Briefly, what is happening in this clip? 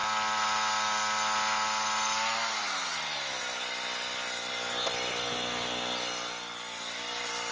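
Frontier OS27 bandsaw sawmill's small gas engine running steadily under load as the band blade cuts through a white pine cant.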